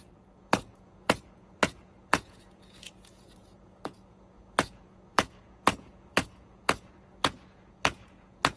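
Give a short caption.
Folding camp shovel chopping squared timber into kindling.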